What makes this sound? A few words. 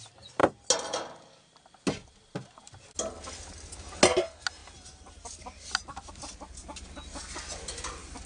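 pouring water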